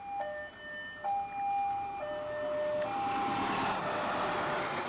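Railroad level-crossing alarm sounding an alternating two-tone signal, high then low, switching about once a second. About three seconds in, a diesel locomotive hauling a passenger train passes close by, and its engine and wheel noise rise over the alarm tones.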